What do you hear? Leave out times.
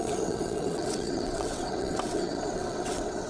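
Chef's knife slicing green onions on a plastic cutting board.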